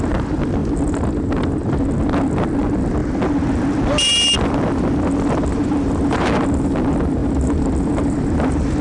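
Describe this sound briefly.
Wind buffeting on the microphone and tyre rumble from a bicycle riding on tarmac, with a steady hum throughout.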